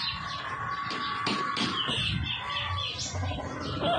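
Birds chirping, with two sharp taps about one and a half seconds in, as of a tool knocking on bamboo slats.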